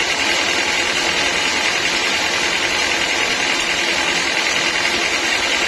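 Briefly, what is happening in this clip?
Band sawmill running steadily, its motor and blade giving a constant mechanical sound that does not change.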